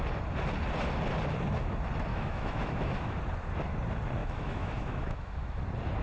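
Stiff wind blowing across the microphone: a steady rushing noise, heaviest in the low end.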